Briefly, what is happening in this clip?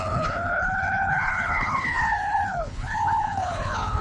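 Several wolves howling together: long, overlapping howls at different pitches, each sliding slowly up and down.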